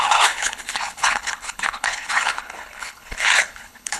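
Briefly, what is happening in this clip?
Board game packaging handled by hand: faint, irregular crinkling and rustling in several short bursts, with a sharp click early on.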